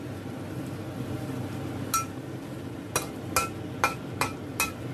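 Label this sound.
spoon and wok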